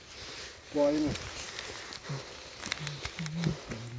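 A man's brief, faint vocal sounds: one short utterance about a second in and a few low murmurs later, with light footsteps on a dirt track.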